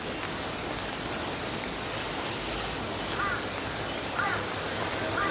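A bird calling three times, about a second apart, over a steady outdoor background hiss.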